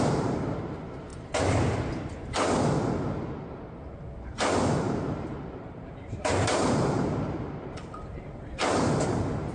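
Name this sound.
handgun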